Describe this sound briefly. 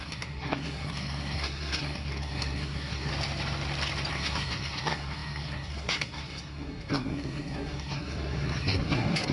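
Hitachi Zaxis 250LC-6 excavator's diesel engine running with a steady low hum, while loaded material crunches and clatters with many sharp cracks.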